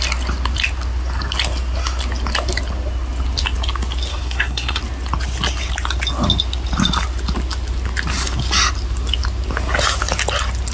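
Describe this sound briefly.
Small dog chewing and gnawing on raw chicken held in a hand: wet biting and crunching in irregular little clicks.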